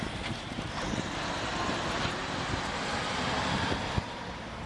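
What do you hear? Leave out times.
Semi-trailer trucks driving past, their diesel engines running over steady road noise.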